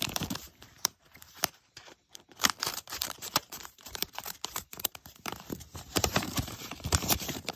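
Handmade paper blind bag being handled and cut open with scissors: irregular crinkling and rustling of paper with sharp snips.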